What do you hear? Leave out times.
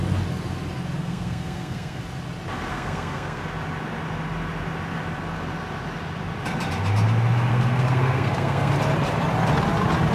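Diesel engines of AAV7 amphibious assault vehicles running and pulling away, the engine note climbing several times. The sound changes abruptly at a few points.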